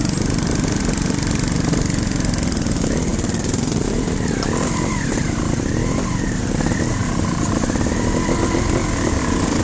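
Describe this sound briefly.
Trials motorcycle engines running on and off the throttle, the revs rising and falling again and again.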